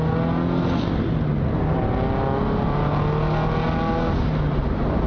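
Turbocharged Scion FR-S's flat-four engine running loudly. The engine note holds fairly steady, with slight rises and dips in pitch.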